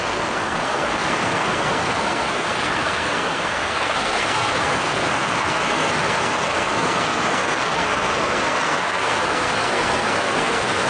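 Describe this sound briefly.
Gentle sea waves washing onto the shore.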